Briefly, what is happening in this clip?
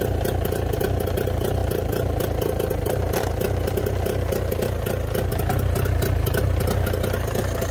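Mercury 25 hp outboard motor running with its cowling off.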